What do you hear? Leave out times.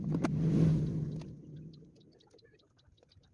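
Small clicks and taps of parts being handled and fitted on a go-kart engine, between three swells of low rumble.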